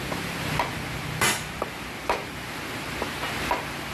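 Irregular sharp knocks, about seven, struck through a wooden block against a steel toothed timing pulley to drive it along the crankshaft nose. The loudest, sharpest knock comes a little under one and a half seconds in.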